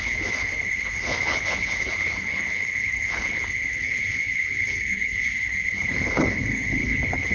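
Dry straw rustling as it is gathered and pushed into a styrofoam box, over a steady high-pitched whine. About six seconds in comes a short falling animal cry, the loudest moment.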